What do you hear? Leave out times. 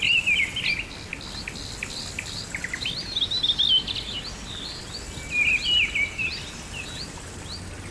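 Songbirds singing.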